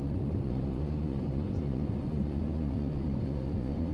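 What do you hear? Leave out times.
Steady cabin noise of an Airbus A320neo in descent, heard from a window seat beside the engine: a constant drone of engine and rushing air.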